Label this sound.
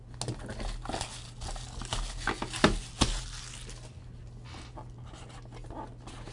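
card pack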